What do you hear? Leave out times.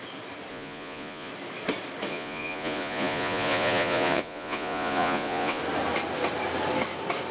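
A diesel-hauled freight train passing close by.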